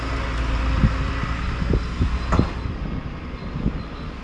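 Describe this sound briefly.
Crawler excavator's diesel engine running steadily under load while it digs.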